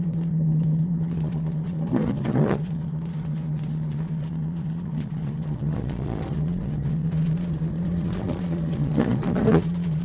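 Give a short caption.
Car engine running at idle, heard from inside the cabin, its hum rising and falling gently a few times as the car inches forward in stop-and-go traffic.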